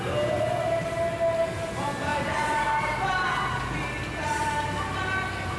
There is a home-karaoke party in the neighbourhood. People pass by by walking, in tricycles and in cars by the balcony from where I captured these sounds on a sunday evening. WLD 2016
Laguna, Philippines